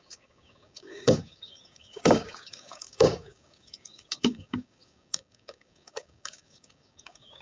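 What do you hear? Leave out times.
A small hand axe chopping into a standing tree trunk.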